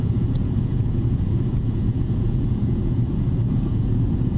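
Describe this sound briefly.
Steady low drone inside the cabin of a Boeing 777-300ER on descent, from its GE90-115B turbofan engines and the airflow over the fuselage.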